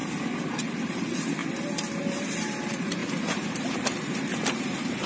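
Wind buffeting the microphone, with the large cloth sail of a pegon kite rustling close by and giving a few sharp snaps.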